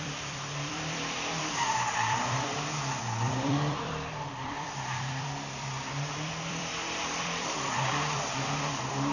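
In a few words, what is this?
drifting car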